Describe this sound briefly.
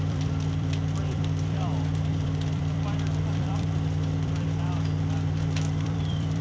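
A steady low engine hum runs throughout, with the crackle of a burning wooden building and faint distant voices.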